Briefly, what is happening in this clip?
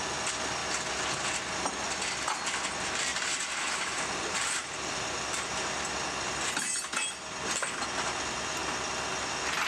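Rollback truck's engine idling steadily, with occasional sharp metallic clanks of chains and metal being handled.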